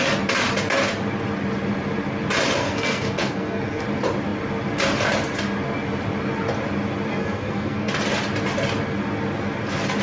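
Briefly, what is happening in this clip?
Raw yam fry strips being dropped by hand into a nonstick air fryer basket: irregular clusters of light taps and clicks over a faint steady hum.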